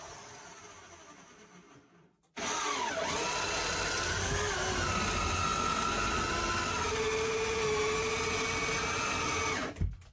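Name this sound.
drill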